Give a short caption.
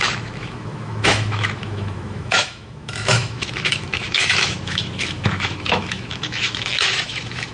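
Kitchen food-prep handling: crisp lettuce leaves being pulled apart and laid on a stoneware plate, in bursts of rustling and crackling, with dishes and cutlery clinking.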